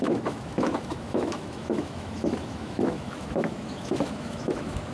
Sound effects > Human sounds and actions
Footsteps on wooden floor.
floor, foot, bridge, walk, wood